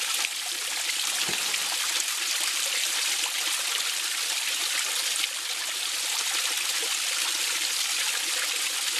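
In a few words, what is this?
waterfall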